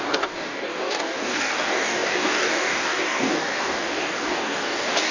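Car assembly-line noise: a steady hiss of factory machinery with scattered sharp metallic clicks, a few near the start and one near the end.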